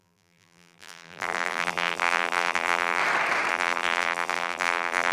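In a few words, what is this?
audience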